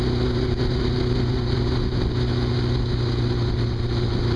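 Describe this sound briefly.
Motorcycle engine at a steady cruise.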